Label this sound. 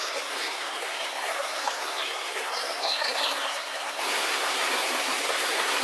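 stream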